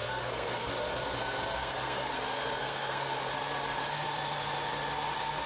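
Countertop electric blender running steadily, grinding green corn kernels with milk into a thick mash. The motor's hum climbs a little in pitch partway through.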